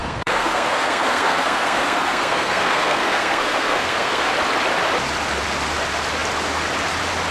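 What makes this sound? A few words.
river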